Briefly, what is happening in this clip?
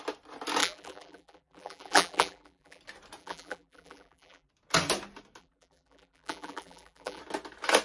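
Toy foam-dart blaster being worked over and over.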